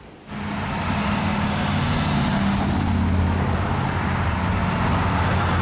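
A car driving on a wet highway: a steady low engine hum over the hiss of tyres on wet pavement, starting abruptly about half a second in.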